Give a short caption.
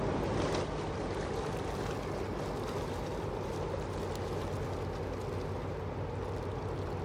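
Cargo ship KRISLIN's engine running with a steady low hum as it passes, together with the rush of water churned up at its stern. It grows gradually fainter as the ship moves away.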